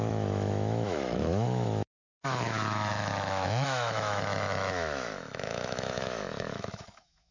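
A 1970s Jonsered two-stroke chainsaw running at high revs while cutting a stump flush with the dirt. Its pitch dips and recovers a few times as the chain bites into the cut, and it winds down and stops about seven seconds in.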